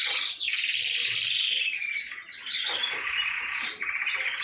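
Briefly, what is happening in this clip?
Caged canary singing: long phrases of rapid rolling trills and chirps.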